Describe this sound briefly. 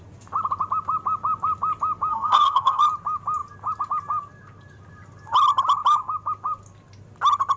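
Zebra dove (perkutut) singing.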